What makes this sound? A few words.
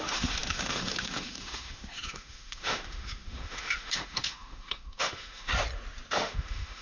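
tap water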